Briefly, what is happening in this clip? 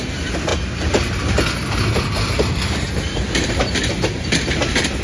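Freight train of tank cars rolling steadily past close by: a continuous low rumble of wheels on rail, with frequent sharp clicks and clickety-clack as the wheels cross rail joints.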